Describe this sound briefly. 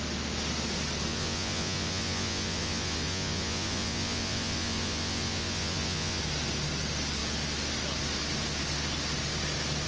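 Thruster T600N microlight in flight, heard from the cockpit: the engine and propeller drone steadily under a strong rush of wind.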